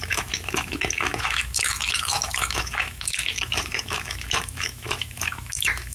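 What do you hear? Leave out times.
Close-miked chewing of a chewy peach-flavoured jelly candy: a dense run of wet, sticky mouth clicks and crackles.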